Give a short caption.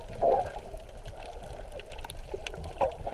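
Sea water sloshing and gurgling against a camera going from the surface to underwater, muffled by the waterproof housing.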